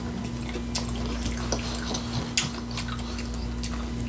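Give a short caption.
Close-miked eating sounds: wet chewing and crunching of a taco salad topped with Flamin' Hot Doritos, with scattered sharp clicks of a utensil against the dish. A steady low hum runs underneath.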